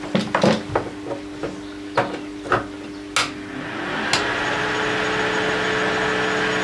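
A few clicks and knocks as the barrel scanner club light is handled and plugged in. About four seconds in, the powered-up light starts running with a steady whirring hum that carries on.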